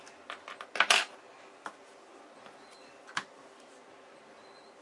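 Light clicks and clatter of hard plastic: a phone's plastic housing being handled and plastic pry tools set down on a table. A quick run of clicks, loudest about a second in, then two single clicks a little later.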